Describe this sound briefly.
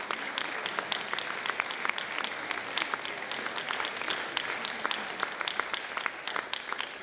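Audience applauding, many hands clapping together.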